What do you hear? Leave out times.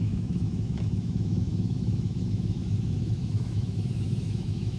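Steady low rumble of a Coleman Hanna FusionX automatic car wash heard from inside the car.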